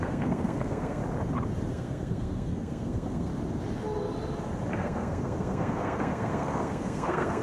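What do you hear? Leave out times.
Wind buffeting the microphone over small surf breaking on a sandy beach, swelling louder now and then.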